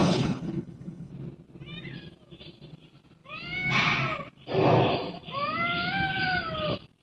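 Domestic cat meowing: a short faint chirp about two seconds in, then two drawn-out meows, each rising then falling in pitch, the second one the longer. A short noisy burst falls between the two meows.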